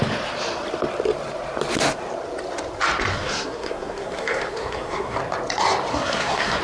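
Golden retriever puppy play-biting an adult golden retriever: soft scuffling and mouthing noises with scattered clicks, and one sharp, louder click about one and a half seconds in.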